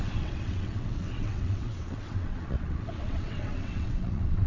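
Steady low rumble of a Kia car's engine and road noise, heard from inside the cabin while driving.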